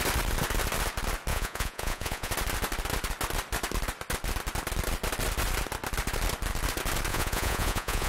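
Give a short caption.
A 50-metre traca, a long string of firecrackers, going off in a continuous rapid crackle of sharp bangs.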